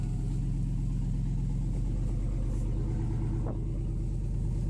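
Chevrolet 2500 pickup's 6.0-litre V8 engine running steadily at low speed, heard from inside the cab as the truck crawls along a dirt track.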